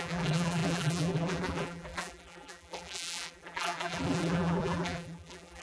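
Wooden ware boards holding thrown plates are slid and scraped across a wooden rack twice, with a few light wooden knocks in between.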